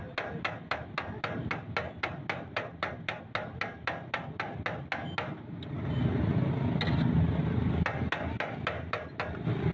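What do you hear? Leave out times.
Metal spatulas chopping and turning chicken on a hot steel griddle.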